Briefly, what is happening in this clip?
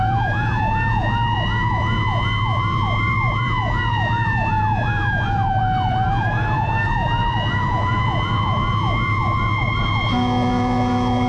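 Fire truck sirens sounding while driving.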